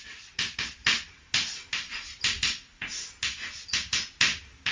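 Chalk on a blackboard as branches and letters are written: a run of short, irregular strokes, a few a second.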